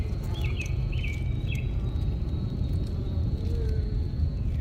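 Honey bees humming at an open hive, a steady low drone. A few short high chirps sound about half a second apart in the first two seconds.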